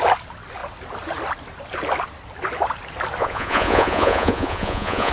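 Water splashing and sloshing in short, irregular bursts.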